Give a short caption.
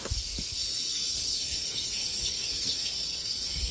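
Steady, high-pitched insect chirring in the garden, with a few low rumbles of wind on the microphone.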